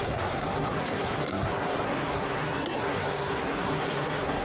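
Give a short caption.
Shallow stream running over rocks, a steady rushing of water, with a few faint short knocks now and then.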